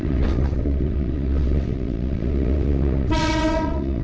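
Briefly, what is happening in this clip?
Sagano Romantic Train's SK200 coach running on the line, heard from the leading coach: steady wheel-on-rail noise with scattered clacks.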